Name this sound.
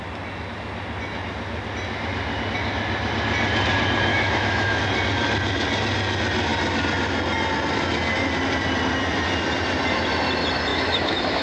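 passenger train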